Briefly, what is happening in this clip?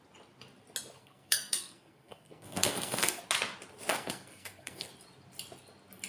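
A metal fork and spoon clinking and scraping against a plate in irregular bursts, with eating and chewing sounds in between.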